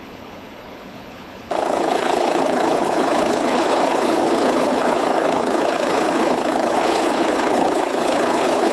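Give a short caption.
MQ-8C Fire Scout unmanned helicopter in flight: steady turbine and rotor noise.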